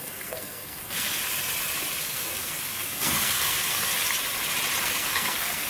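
Raw beef chunks sizzling as they go into hot oil and browned onions in a pot. The sizzle starts about a second in and gets louder about two seconds later as more meat goes in.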